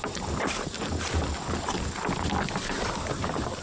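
American bison chewing range cubes, with irregular close-up crunching and clicking as they eat the cubes off the board.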